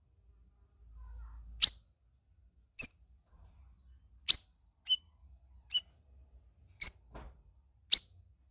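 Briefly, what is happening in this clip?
A cucak rawis songbird calling.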